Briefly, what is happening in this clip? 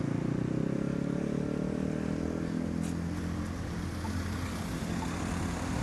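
Vehicles running, their motor pitch rising and falling several times over a steady rumble.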